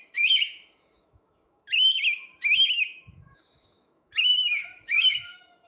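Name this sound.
cockatiel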